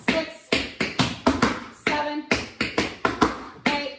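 Tap shoes striking a portable tap board in a quick, even stream of sharp taps, several a second: stamp, hop, step, flap, step time steps danced at a quick pace.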